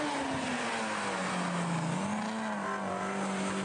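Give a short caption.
Rally car engines at full throttle.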